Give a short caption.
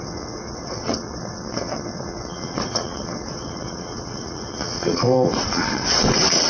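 Intermittent short rustles and scrapes of white flour being scooped and tipped from a mug into a plastic mixing bowl.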